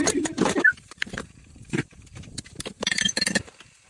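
Steel parts and a spring-loaded metal clamp clinking and clanking as they are handled and fitted against a belt sander held in a vise; the sander is not yet running. A cluster of knocks comes at the start and another about three seconds in.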